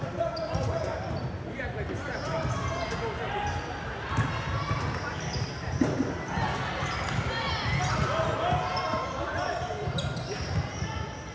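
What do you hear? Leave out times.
A basketball being dribbled on a hardwood gym floor, with repeated short bounces, sneaker squeaks and players' and spectators' voices echoing in a large gym.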